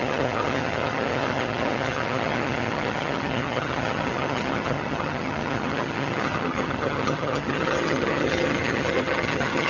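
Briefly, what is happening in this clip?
Diesel engine of a compact utility tractor with a front loader, running steadily as the tractor drives through flowing creek water, with the water rushing around it. The sound shifts abruptly in level and tone several times.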